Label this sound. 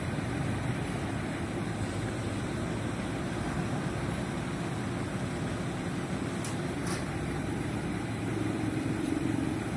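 bus engine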